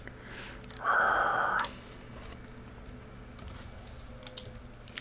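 Scattered computer mouse and keyboard clicks, with a brief breathy sound about a second in, over a steady low hum.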